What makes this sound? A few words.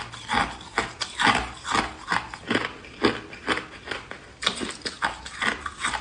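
ice chewing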